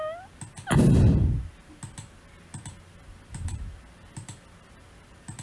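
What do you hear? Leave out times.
Computer mouse clicking over and over at a steady pace.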